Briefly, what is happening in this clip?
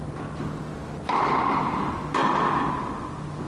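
Tennis ball being struck with rackets and bouncing on an indoor hall court: four sharp pops in two pairs, each ringing out in the hall's echo.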